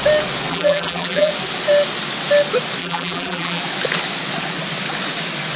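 Minelab Equinox 800 metal detector giving a short mid-pitched target tone about twice a second as the coil sweeps back and forth over a buried target; the beeps stop about two and a half seconds in. Steady running water underneath, and one brief clack about three and a half seconds in.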